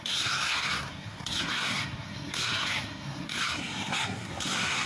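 A spoon scraping round the bottom of a pan in rhythmic strokes, about one a second, stirring thickening wheat halwa batter so it does not catch on the bottom.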